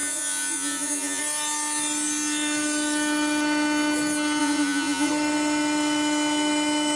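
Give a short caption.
CNC router milling out a flat part from a sheet: the spindle runs with a steady whine of several held tones over the hiss of the cutter in the material.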